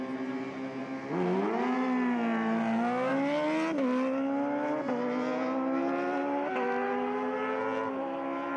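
A drag-racing car launches off the line about a second in and accelerates hard away down the strip. Its engine note climbs and drops back at four upshifts.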